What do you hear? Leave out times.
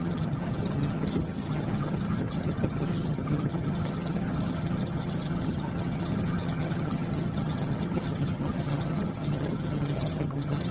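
Boat engine idling steadily, a low hum with a constant hiss over it.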